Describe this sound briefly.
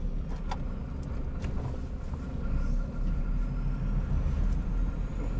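Truck's diesel engine running under light load as the rig drives slowly, heard from inside the cab as a steady low rumble.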